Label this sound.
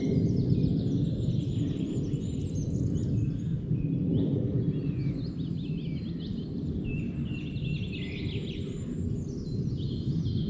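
bird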